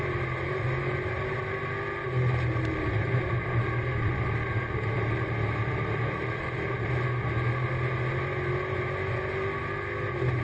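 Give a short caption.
Dirt track race car's engine heard on board at racing speed, loud and continuous.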